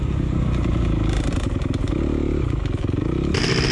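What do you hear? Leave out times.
Dirt bike engine heard on board while riding a trail, its pitch rising and falling over and over as the throttle is opened and closed through the turns.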